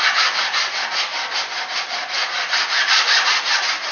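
Hand sanding on wood: sandpaper rubbed quickly back and forth in short, even strokes, about five a second. It is the shaping of a hard square hardwood dowel used as a model stabilizer's trailing edge.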